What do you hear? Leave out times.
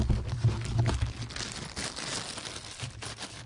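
Clear plastic bag of small mounting clips crinkling and rustling as it is handled, with irregular crackles throughout.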